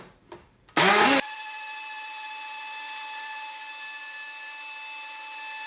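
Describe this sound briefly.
Kenwood personal bottle blender blending a melon-and-milk shake. A few clicks and knocks come as the blending bottle is seated on the base.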